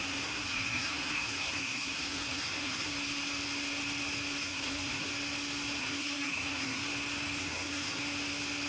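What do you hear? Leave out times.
Suzuki Katana motorcycle engine running at a steady cruise through an aftermarket Super Combat muffler. A steady engine hum creeps slightly higher in pitch under a constant rushing noise.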